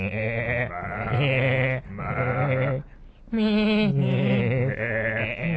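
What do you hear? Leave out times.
Sheep bleating: a run of long, quivering baas that overlap one after another.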